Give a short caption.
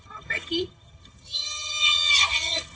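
A goat kid bleating.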